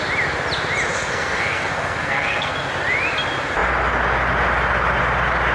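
A lawn mower engine running steadily in the background, with birds chirping over it. About three and a half seconds in, the mower suddenly gets louder and the birdsong is lost under it.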